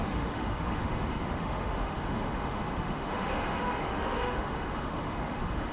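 Steady city street traffic noise, with a pitched, horn-like tone sounding for about a second and a half a little past the middle.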